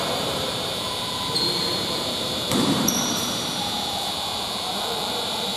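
Lull in a basketball game in a large gym with a hard, echoing sound: players' voices murmur faintly, and one thud about two and a half seconds in is a basketball bouncing on the hardwood court.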